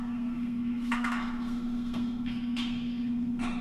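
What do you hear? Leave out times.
A loud steady low hum.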